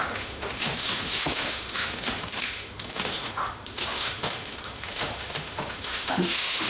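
Pizza wheel cutter rolling through the crust of a freshly baked focaccia: a rough, crackling crunch of crisp crust, with a short lull shortly before the end.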